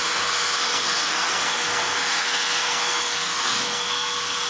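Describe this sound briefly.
Vacuum cleaner running steadily, drawing through a narrow crevice nozzle held over a laptop's cooling fan and heatsink to clear their dust.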